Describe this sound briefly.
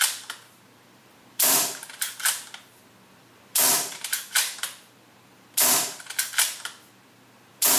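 Action Army AAC-01 green-gas bolt-action airsoft sniper rifle fired single shot after single shot for a chronograph velocity test.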